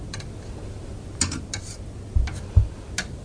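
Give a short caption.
Scattered light clicks and two soft low thumps as a comb is drawn through inks floating on water and knocks against the plastic tray.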